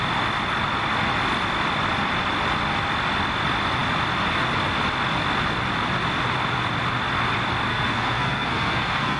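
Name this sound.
motor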